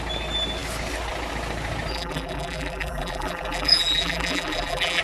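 David Brown 1490 tractor's four-cylinder diesel engine running steadily at idle.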